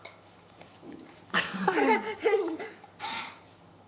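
Laughter: a loud burst about one and a half seconds in, then a shorter one a little after three seconds.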